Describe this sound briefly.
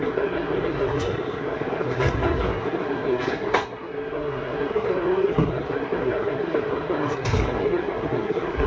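Electric kettle heating water for tea: a steady rushing rumble. On top of it come a few sharp knocks and clinks of crockery and cupboards being handled.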